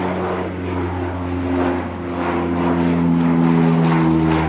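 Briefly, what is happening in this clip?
Two Allison T56 turboprops of a US Navy C-2 Greyhound in a low flyby.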